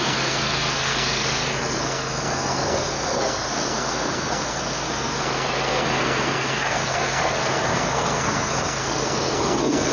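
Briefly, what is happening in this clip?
Pressure washer running steadily with its water jet spraying in a constant hiss.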